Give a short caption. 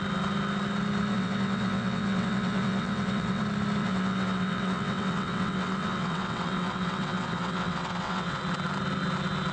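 SK450 dead-cat quadcopter in flight, its brushless motors and propellers giving a steady hum with a high whine, heard close up from the onboard camera.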